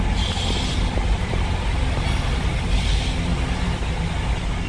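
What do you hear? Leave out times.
An NJ Transit commuter train sounds its multi-tone horn for a grade crossing.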